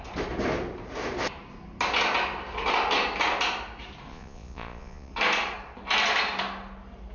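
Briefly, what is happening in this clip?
Caster wheels being fitted to a large sheet-steel washing machine drum.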